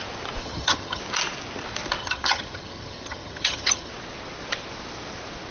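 Lever-action rifle being handled at its receiver: a string of about ten sharp metallic clicks, irregularly spaced, some in quick pairs.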